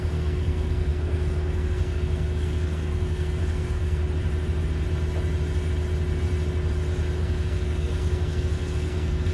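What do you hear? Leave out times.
Liebherr LB35 drilling rig's diesel engine and hydraulics running steadily while the drill bores a hole, heard from inside the operator's cab: an unbroken deep drone with a constant hum over it.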